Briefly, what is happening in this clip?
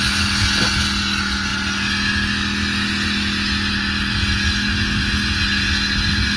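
Small engine of a backpack motorized mist-blower sprayer running steadily at constant speed while spraying, with wind rumble on the microphone.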